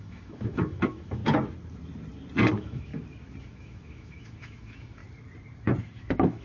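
A handful of sharp knocks and clanks as a metal battery hold-down frame is handled and lifted off the truck's batteries: several in the first three seconds and two more near the end.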